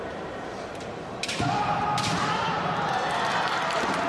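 Kendo strike: sharp cracks of bamboo shinai and a thud of a stamping foot on the wooden floor about one and a half seconds in, with another crack a little later. A fighter's long kiai shout starts with the strike.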